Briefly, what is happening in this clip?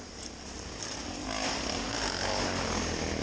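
Dirt bike engine revving up and down as it is ridden over a rough trail, with clattering knocks from the bike and rider bouncing over the ground.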